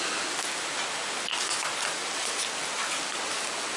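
Paper pages being handled and turned: a few faint, short papery ticks and rustles, the clearest about one and a half seconds in.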